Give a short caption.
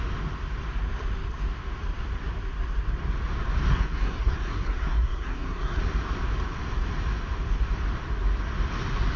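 Wind buffeting the microphone of a rig-mounted camera on a windsurfer under way, a heavy low rumble, over the steady hiss of water rushing past the board.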